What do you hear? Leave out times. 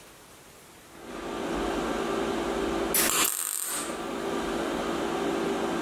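MIG welder setting spot welds on a steel repair panel.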